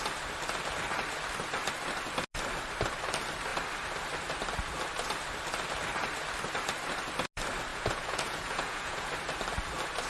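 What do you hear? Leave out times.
Steady rain falling on a pine forest, an even hiss of many small drops.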